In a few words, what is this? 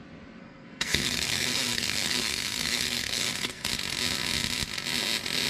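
welder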